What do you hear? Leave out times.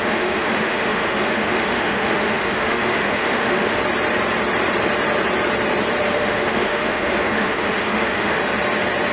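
Industrial band sawmill running steadily as its blade rips a large log lengthwise.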